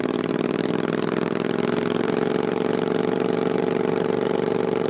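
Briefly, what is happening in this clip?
Triumph Scrambler 900's parallel-twin engine through an aftermarket 'VW pipes' exhaust, under way. It eases off briefly.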